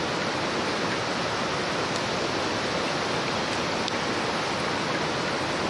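Steady, even rush of flowing river water, with a couple of faint ticks.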